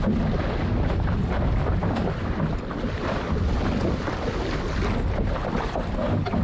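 Wind buffeting the microphone over water rushing and slapping against the hull of an RS600 sailing dinghy under way, with a steady low rumble and frequent irregular splashes.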